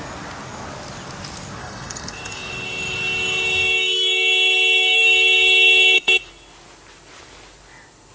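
Car horn held down by a driver slumped over the steering wheel, sounding as one steady two-note tone. It swells in over a couple of seconds, cuts off suddenly about five and a half seconds in, sounds again for a split second, then stops.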